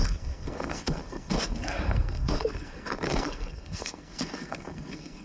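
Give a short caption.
Irregular sharp knocks and water sloshing as a long wooden-handled tool is jabbed into a water-filled hole through snow and ice, breaking up slushy ice.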